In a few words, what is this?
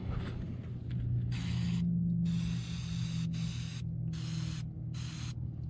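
aerosol spray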